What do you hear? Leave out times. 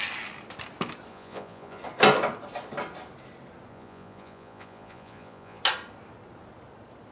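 Handheld corded power tool running in two bursts.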